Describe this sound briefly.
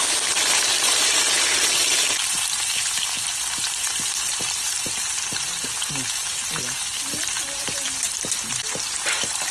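Bell peppers and garlic frying in oil in a cast-iron skillet, sizzling, with a spatula stirring and clicking against the pan.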